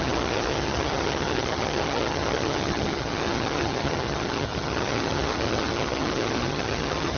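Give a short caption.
Rocky upland stream tumbling over small cascades and boulders: a steady rush of water.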